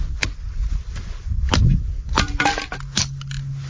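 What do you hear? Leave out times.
Hatchet splitting a stick of firewood into kindling: a string of irregular sharp knocks and cracks as the blade bites in and the wood splits apart, over a low steady rumble.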